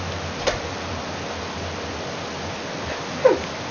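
Domestic cat giving a short meow that falls in pitch about three and a half seconds in, over a faint steady hum.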